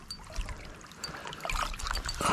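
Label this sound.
water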